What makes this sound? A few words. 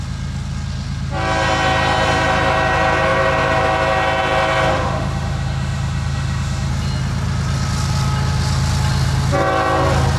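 train horn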